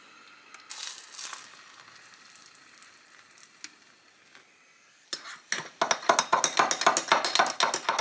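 Hot water pouring into a ceramic mug, then a metal spoon stirring the drink, clinking rapidly against the inside of the mug for about three seconds before stopping suddenly.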